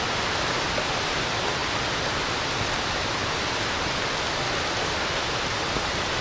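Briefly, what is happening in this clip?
Steady rushing of a forest stream, with a few faint ticks now and then.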